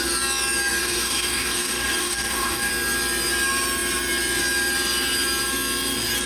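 Table saw running steadily while its blade rips a hardwood board.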